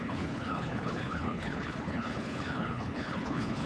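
Wind rumbling on the microphone over the low running noise of an approaching double-deck heritage tram. A string of short, high, falling calls repeats throughout.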